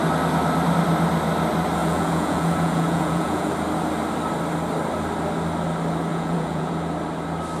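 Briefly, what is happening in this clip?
Class 158 diesel multiple unit's underfloor diesel engines opening up as the train pulls away from the platform.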